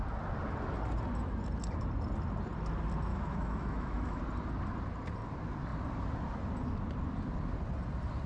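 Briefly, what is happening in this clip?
Road traffic passing on the street alongside, swelling and fading several times, over a steady low wind rumble on the microphone.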